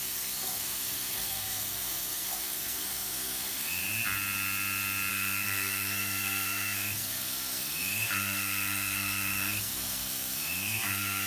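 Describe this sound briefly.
AKS Teknik PMT20A pneumatic marking chuck on a CNC lathe buzzing as its stylus scribes lettering into a metal face.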